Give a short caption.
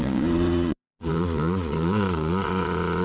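A KTM 300 TBI two-stroke single-cylinder dirt bike engine revs up and down over and over as it is ridden off-road, its pitch rising and falling with the throttle.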